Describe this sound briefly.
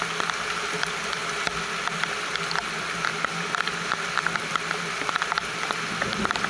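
Steady rain pattering on a greenhouse roof, with many small drop hits close together.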